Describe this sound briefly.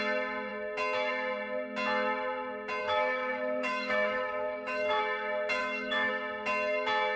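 Swinging church bells heard from inside the bell tower.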